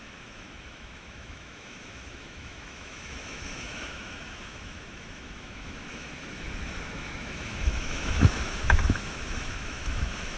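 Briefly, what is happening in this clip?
Whitewater rapid rushing around a kayak.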